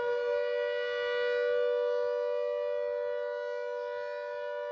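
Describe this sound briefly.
Klaxon GP8 electro-mechanical siren sounding a long steady blast of its Alert signal.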